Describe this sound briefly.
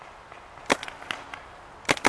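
Planet Eclipse Gmek mechanical paintball marker firing rapid strings of shots, as fast as a finger can work its slide trigger.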